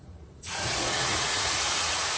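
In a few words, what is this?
frying oil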